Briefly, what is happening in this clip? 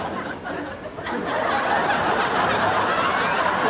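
Studio audience laughing, many voices together.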